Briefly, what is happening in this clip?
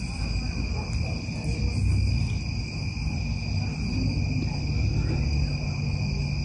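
Crickets trilling steadily, a thin high insect chorus, over faint low handling noise with a few small knocks.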